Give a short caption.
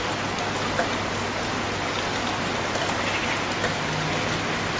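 Heavy rain falling steadily: a dense, even hiss with many individual drops tapping through it.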